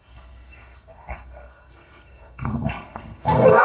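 American Staffordshire Terriers barking and growling, faint at first and then a loud burst of barks near the end.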